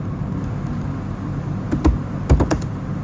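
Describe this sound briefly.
Keystrokes on a computer keyboard, typed in short irregular bursts over a steady low hum.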